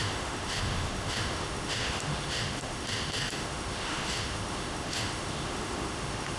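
Repeated presses on a Window G22 touchscreen media player's scroll arrow, set to give vibration feedback on each touch: a run of short soft ticks, about one every half second or so, with one sharper click a little past halfway. The ticks stop about five seconds in.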